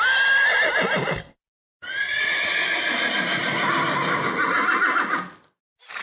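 Horse whinnying in a series of calls: a high, wavering neigh of just over a second, then a longer one of about three and a half seconds, a short breathy burst, and a last short neigh near the end.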